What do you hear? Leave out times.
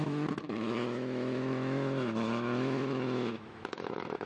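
Rally cars at full speed on a closed stage, one after another: engines revving hard up through the gears and dropping on each shift and lift-off.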